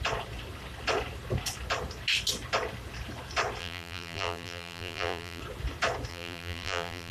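Rain dripping, single drops landing one at a time as faint ticks, uneven at first and then roughly once a second, with no steady rain hiss.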